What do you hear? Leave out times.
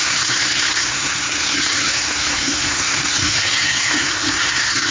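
Angle grinder fitted with a sanding disc, running against a wooden vase spinning on a wood lathe. The motors give a steady hum under a loud, continuous abrasive hiss that swells and eases in places as the pad works the surface.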